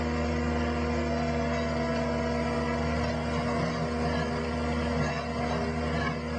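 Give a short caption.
Tracked skid steer's engine running steadily, driving the hydraulics of a Fecon Stumpex auger stump grinder as it bores slowly into a tree stump.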